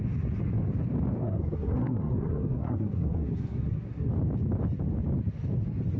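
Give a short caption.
Wind buffeting the microphone: a loud, uneven rumble that surges and dips irregularly throughout.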